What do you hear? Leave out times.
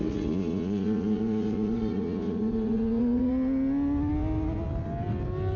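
Stock Kawasaki ZX-6R inline-four engine running hard on track.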